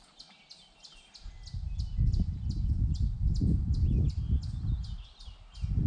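Wind buffeting the microphone in uneven gusts, starting about a second in and strongest near the end. Under it, short high chirps repeat steadily about three times a second.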